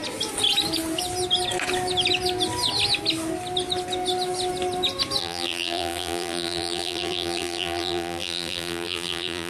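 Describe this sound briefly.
Chicks peeping rapidly and without pause, high-pitched, with a hen clucking now and then.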